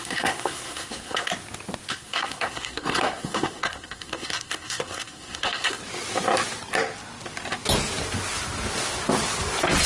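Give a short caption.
Irregular clicks and knocks of skateboard hardware being handled as a truck with its wheels is fitted to a deck.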